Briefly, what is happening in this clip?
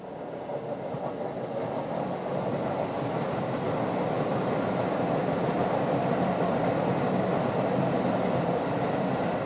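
Boeing 747-400F freighter's four jet engines running at taxi power as the jet turns on a wet runway.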